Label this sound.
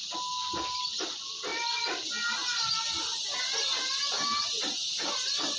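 insects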